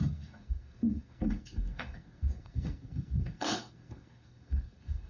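A person moving about and walking on a hardwood floor: soft, irregular thumps and a few sharp knocks, the loudest about three and a half seconds in.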